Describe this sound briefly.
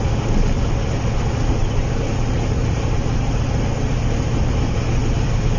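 Car driving steadily along a highway, heard from inside the cabin: a steady low engine hum mixed with road and tyre noise.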